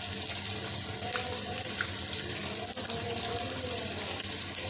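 Breaded potato-cheese nuggets deep-frying in hot oil in a wok: a steady sizzle with scattered small crackles and pops.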